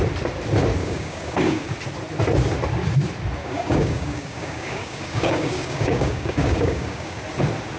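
Repeated thuds and knocks of cartons of cup drinking water being handled while unloaded from a truck and stacked, at an uneven pace of roughly one every half second to a second.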